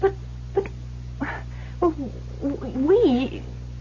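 A woman's distressed voice: a few short breathy catches, then a wavering, whimpering utterance near the end, over a steady low hum.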